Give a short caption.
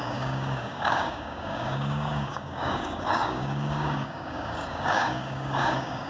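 1977 Peterbilt 359's diesel engine working under load while its rear drive tires spin in soft grass.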